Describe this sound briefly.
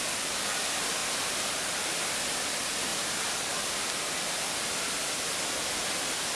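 Steady rushing noise of an indoor swimming-pool hall, even and unbroken throughout.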